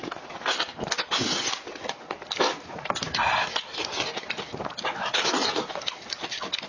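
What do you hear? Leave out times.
Close-up eating sounds of a person biting, sucking and chewing meat off goat-head bones: wet, irregular mouth smacks and slurps, with handling of the bones in between.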